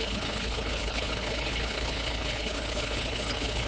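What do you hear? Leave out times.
A vehicle's engine idling steadily, a low even hum.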